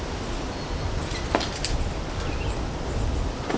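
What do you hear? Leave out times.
Outdoor ambience at a forest crag.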